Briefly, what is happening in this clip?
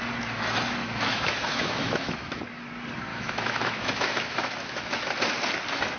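Tracked demolition excavator's diesel engine running steadily while its grab tears into a prefabricated timber-and-panel building.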